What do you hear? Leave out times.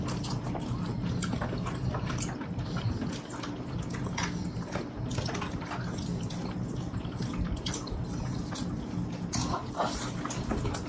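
Close-up wet chewing, lip smacks and small clicks of people eating biryani and meat with their fingers, scattered and uneven, over a faint steady hum.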